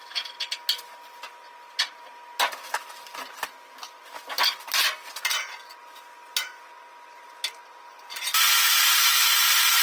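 Bent steel rod hooks clinking and sliding on a steel welding table, a scatter of light knocks. About eight seconds in, a portable bandsaw in its stand starts and runs steadily.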